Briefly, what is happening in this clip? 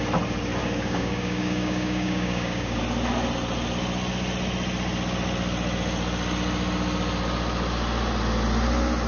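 Bomag BW 212 D road roller's diesel engine running steadily at a low, even speed, a continuous hum whose pitch shifts slightly now and then.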